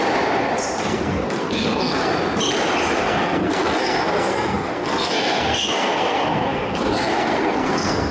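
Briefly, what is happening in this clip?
Squash rally.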